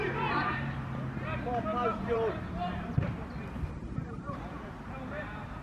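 Footballers shouting to each other on the pitch, then the sharp thud of a football being kicked about two and a half seconds in and again, loudest, near the end.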